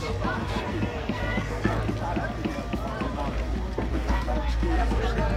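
Background voices of people talking, over a steady low hum.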